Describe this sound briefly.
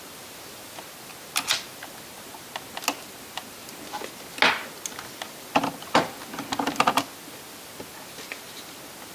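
Scattered clicks, knocks and light rattling of plastic laptop parts and cables being handled as the display assembly is worked free.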